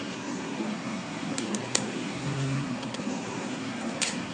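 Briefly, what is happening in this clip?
Sharp, small clicks of a precision screwdriver tip working the tiny screws and metal shields inside an opened iPhone 14 Pro Max, a handful of them over a steady hiss.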